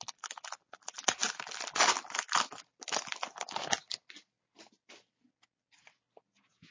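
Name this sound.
foil wrapper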